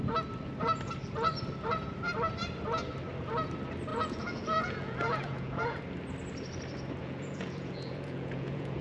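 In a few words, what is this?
goose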